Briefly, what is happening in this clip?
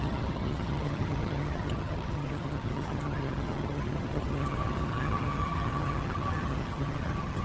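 City street ambience: steady traffic noise with indistinct chatter of passing pedestrians.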